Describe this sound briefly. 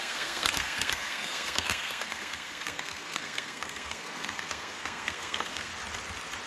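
HO-scale model trains rolling past on KATO Unitrack: a steady rattling hiss of metal wheels on the rails, with fast, dense clicking.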